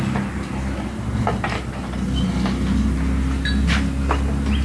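A steady low hum with a few scattered clicks and knocks from hands and tools working on an engine.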